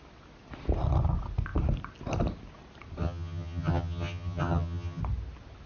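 Shiba Inu gnawing a wooden kamaboko board, her teeth crunching and scraping on the wood in irregular bursts from about half a second in.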